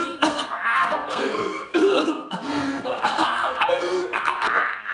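A young man's loud, exaggerated coughing, choking and groaning: feigned death throes.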